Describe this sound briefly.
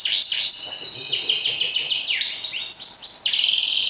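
Caged mulet, a canary crossed with a wild finch, singing.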